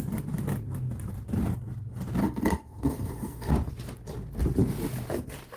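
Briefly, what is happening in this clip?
A cardboard shipping box being opened by hand: scissors at the packing tape, cardboard flaps rustling and scraping, and plastic air-cushion packing crinkling, heard as irregular clicks and short rustles.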